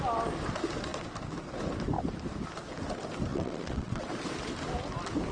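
Bicycle rolling and rattling along a gravel towpath, with wind buffeting the microphone and distant voices calling out now and then.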